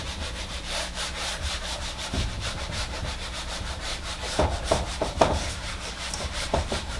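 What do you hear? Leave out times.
A felt whiteboard eraser wiping a whiteboard in quick, even back-and-forth strokes.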